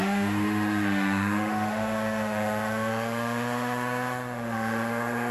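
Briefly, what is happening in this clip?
Off-road vehicle's engine revving hard and held at high revs.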